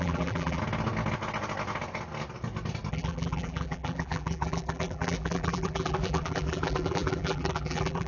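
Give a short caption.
Johnson V4 two-stroke outboard motor running steadily just after a choked cold start, its first start of the season.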